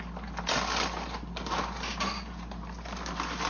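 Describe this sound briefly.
Plastic freezer bag crinkling as frozen blackberries are shaken out of it and drop into a pot.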